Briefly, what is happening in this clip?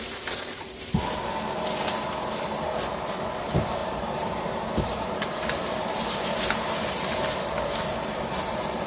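Crinkling and rustling of plastic food-prep gloves and a disposable aluminium foil pan as a rice paper salad is tossed by hand, with scattered light clicks.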